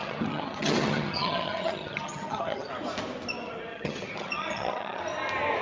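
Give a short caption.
Dodgeballs thudding on a hardwood gym floor and against players.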